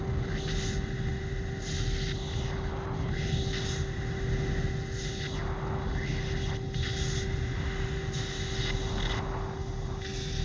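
F-18 jet cockpit noise: the twin jet engines and rushing airflow make a steady, loud noise with a constant whine. Short hisses come about every second or two, typical of breathing through an oxygen mask on a hot mic.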